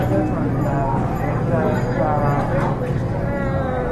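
Indistinct talking: a high voice speaking, its pitch rising and falling, over a steady low hum.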